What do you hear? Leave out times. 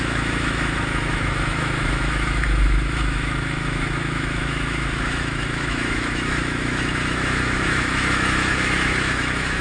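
ATV engine running steadily under way, with a hiss that swells and eases a couple of times.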